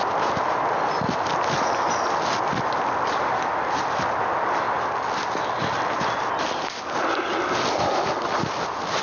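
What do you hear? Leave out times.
Footsteps of a person walking in wellington boots along a wet woodland path: irregular soft steps over a steady rushing background noise.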